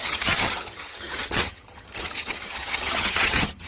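Clear plastic wrapping on packaged bedding sets crinkling continuously as the packs are handled and shifted, with one sharp crackle a little before halfway.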